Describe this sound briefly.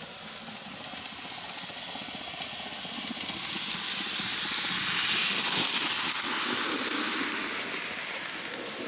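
KATO N gauge D51 498 steam locomotive model running on the track.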